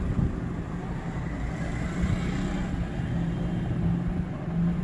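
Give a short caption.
Steady low hum over background noise.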